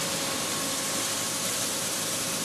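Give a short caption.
Grain cleaning machine running steadily while cleaning maize, a constant hissing rush of air and moving grain.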